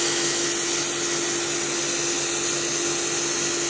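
Gas cutting torch blowing a steady, loud hiss as its cutting jet burns through a thick steel plate, with a steady tone running underneath.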